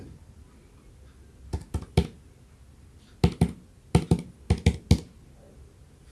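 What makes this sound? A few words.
keyboard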